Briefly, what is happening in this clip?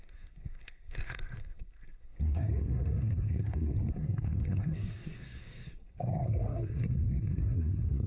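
Scuba regulator breathing underwater: long bursts of exhaled bubbles alternating with short hissing inhalations.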